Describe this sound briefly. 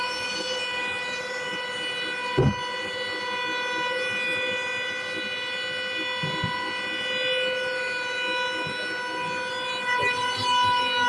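Mini edge banding machine running, its motors giving a steady high whine of several pitches at once.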